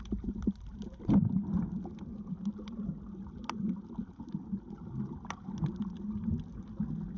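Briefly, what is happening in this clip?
Muffled, churning water sound of a camera in the sea while snorkeling, heavy in the low range, with scattered sharp clicks throughout.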